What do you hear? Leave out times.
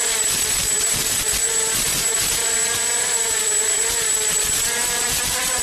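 EMAX 250 quadcopter's four brushless motors (EMAX MT1806 2280KV, 5040 props) buzzing in flight, their pitch wavering up and down with throttle, over a loud steady hiss.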